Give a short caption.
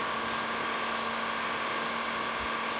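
Electric heat gun switching on.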